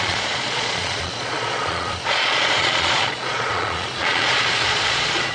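A person breathing close to the microphone: two loud exhales, each about a second long and about two seconds apart, over a faint steady hiss.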